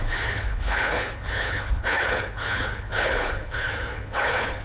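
A man breathing hard through the mouth, about one heavy breath a second, recovering from a high-intensity interval.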